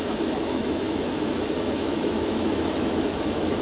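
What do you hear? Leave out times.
Concorde flight-deck noise on the takeoff run: a steady rushing rumble of engines and airflow, heard from inside the cockpit.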